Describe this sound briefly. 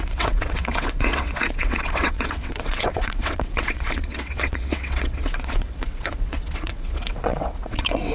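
Close-miked chewing of sauced boneless fried chicken: wet, crunchy mouthfuls with lip smacks.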